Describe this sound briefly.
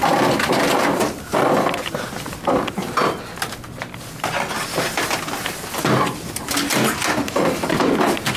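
Irregular bursts of rustling and knocking: a rain jacket's fabric swishing as a person flails his arms about, with bumps and knocks between.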